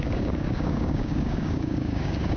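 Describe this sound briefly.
Kawasaki KX450F single-cylinder four-stroke motocross bike running under changing throttle on a dirt track, heard from on the bike.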